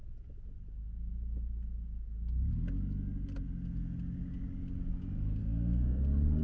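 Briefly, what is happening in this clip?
Subaru WRX's turbocharged flat-four, with a Tomei cat-back exhaust and Invidia downpipe, heard from inside the cabin.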